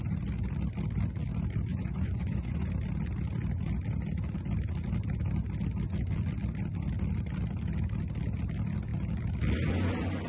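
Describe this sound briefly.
Pro Nitrous drag car's engine running with a loud, steady low rumble while the car sits staged at the starting line.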